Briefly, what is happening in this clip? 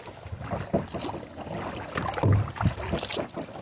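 Kayak paddling: a double-bladed paddle dipping and splashing into calm water stroke after stroke, with a few louder sharp knocks now and then. Wind rumbles on the microphone at times.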